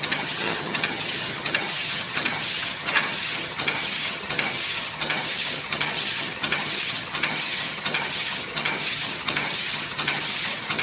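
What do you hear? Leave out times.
Bag-making machine for welded, blocked plastic bags running through its cycle.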